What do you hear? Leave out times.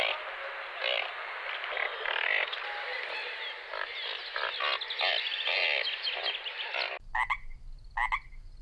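Frogs croaking.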